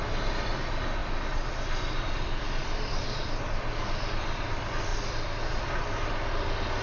Steinbruch Steeden, Deutschland - lime stone quarry ambience
lime stone quarry ambience
(Sony PCM D50, Primo EM272)